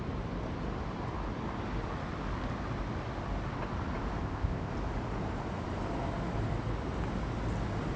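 Steady city-street traffic noise: a continuous low rumble with an even hiss over it and no distinct events.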